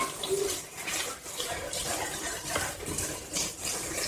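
Oyster mushrooms sizzling faintly in a frying pan as a wooden spatula stirs them, with a sharp knock right at the start and a few softer clicks.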